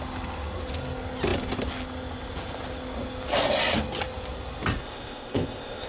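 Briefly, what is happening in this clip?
Footsteps and handling of a motorhome's entry door: scattered clicks and knocks of the latch and door.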